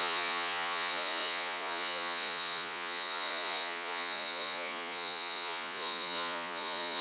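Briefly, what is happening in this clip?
Insects calling steadily outdoors: a continuous high-pitched trill with recurring clusters of rapid chirps over a faint hiss of ambience.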